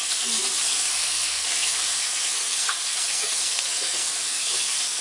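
Sliced onions and ginger-garlic paste frying in hot oil in an aluminium karahi: a steady sizzle with faint crackles.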